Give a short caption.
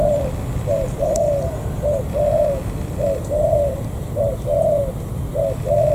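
Spotted dove cooing.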